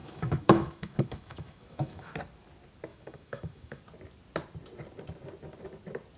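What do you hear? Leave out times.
Irregular clicks and knocks of handling: hands moving and bumping a plastic toy robot close to the microphone.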